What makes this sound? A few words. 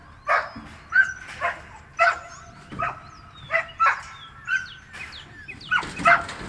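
animal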